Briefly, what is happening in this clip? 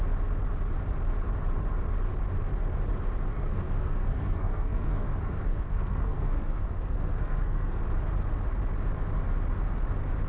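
Steady low rumble of a car driving on a paved road, heard from inside the vehicle.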